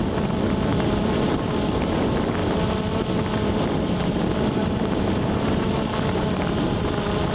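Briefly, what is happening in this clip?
DJI Phantom 2 quadcopter's four electric motors and propellers hovering, as heard from the camera on board: a steady hum of several held tones that waver slightly, with some wind noise on the microphone.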